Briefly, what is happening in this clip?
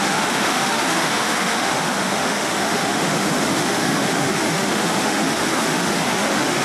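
Ocean surf: small waves breaking and washing up a sandy beach, a steady hiss of foam that swells and eases slowly as each wave comes in.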